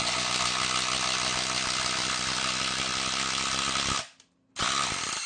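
DeWalt DCF887 cordless impact driver hammering at max power as it drives a 1-inch stubby ship auger into a hardwood beam. It runs steadily for about four seconds, stops briefly, then gives a second short burst of about a second. The auger's flutes pack with wood chips until the bit jams.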